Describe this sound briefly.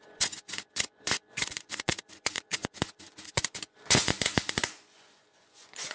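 MIG welder laying weld onto the edge of a steel tine in many short tacks, each a quick burst of arc crackle.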